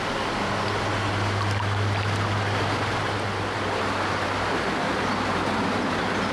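Shallow stream running over rocks, a steady rushing hiss, with a low steady hum underneath that swells briefly about one and a half seconds in.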